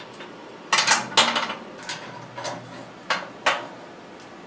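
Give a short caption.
Hand hammer striking red-hot steel bar on a steel anvil, each blow ringing. A few scattered blows come first.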